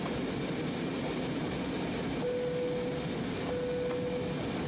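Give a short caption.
Steady cabin noise of a jet airliner in flight, the engine and airflow noise heard from inside the cabin.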